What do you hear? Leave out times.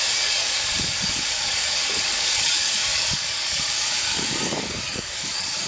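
Steam ploughing engine hissing steam steadily, with a few low irregular rumbles.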